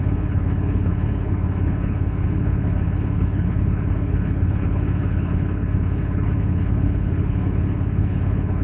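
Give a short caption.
Freshly rebuilt Ford 5.4-litre three-valve V8 held steady at about 2000 RPM during its break-in run, heard from inside the truck's cab. The engine gives an even, unchanging drone.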